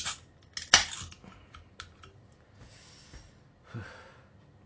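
A beer can opened by its pull tab: a first click, then the loudest sound about a second in, a sharp crack and hiss of escaping gas, followed by a few softer clicks and a short hiss.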